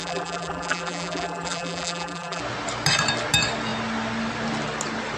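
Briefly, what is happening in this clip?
A spoon clinking against a dish while eating: scattered sharp clinks with a short ring, several coming in quick clusters, over a low steady hum.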